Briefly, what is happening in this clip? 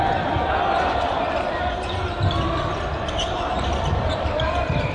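Players' calls and shouts carrying across a large sports hall, with repeated thuds of cloth dodgeballs and feet on the wooden court.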